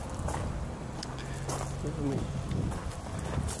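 Footsteps on gravel as a person walks, with a few light clicks and a brief low hum of a man's voice in the middle.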